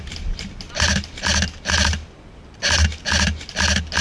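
Airsoft AKS-74U rifle firing single shots, each a sharp mechanical crack: three about half a second apart, a pause, then five more in quicker succession.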